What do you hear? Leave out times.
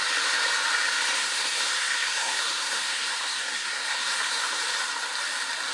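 Loud, steady sizzling from a pot of hot oil with browned onion and whole spices (cinnamon, cloves, black peppercorns, cumin seeds) frying in it.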